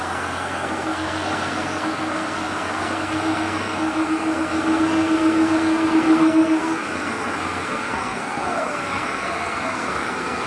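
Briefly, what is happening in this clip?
Approaching EMU local train: a steady rumble.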